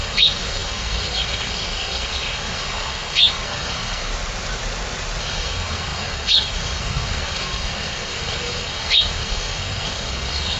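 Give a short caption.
A small garden songbird calling.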